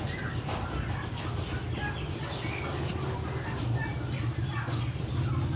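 Small birds chirping now and then over a steady low hum, with faint clicks and scrapes of a knife cutting hide from a cow's head.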